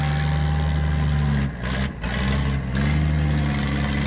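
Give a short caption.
Brimont TM 325 log skidder's five-cylinder Deutz diesel engine running.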